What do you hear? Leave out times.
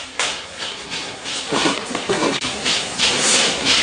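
A string of firecrackers going off in rapid succession.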